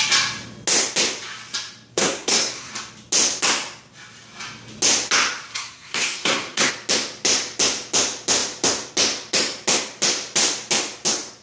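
Rubber mallet striking peel-and-stick vinyl floor planks, knocking a plank against a speed square to close the seam tight and press it down. Sharp knocks, irregular at first, then a steady series of about three a second from about four and a half seconds in.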